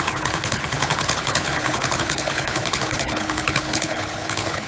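Brass HO-gauge model of an E257-500 series express train running past, its metal wheels clicking rapidly over the rail joints over a steady motor hum.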